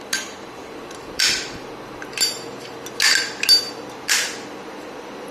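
Zippo windproof lighter clicking and clinking as it is handled: six sharp metallic clicks over about four seconds, a few with a short ring.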